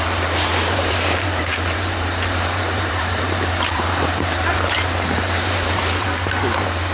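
Steady low hum and hiss from a C57 steam locomotive standing in the station, with a few sharp camera shutter clicks.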